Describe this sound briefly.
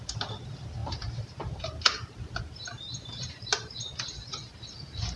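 A screwdriver driving the fixing screws of a plastic wall switch-board cover plate, making irregular light clicks and scrapes of metal on plastic.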